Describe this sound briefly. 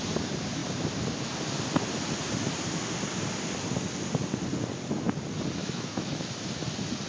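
Rough ocean surf breaking and churning continuously, raised by a distant hurricane, with strong wind buffeting the microphone in frequent crackles.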